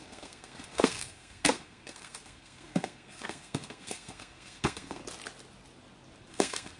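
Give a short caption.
Plastic snack packaging crinkling and tearing as a boxed snack is unwrapped and opened, with clicks and taps from the cardboard box and the wrapped cakes being handled.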